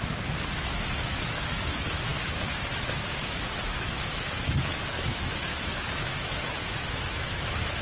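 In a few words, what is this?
thunderstorm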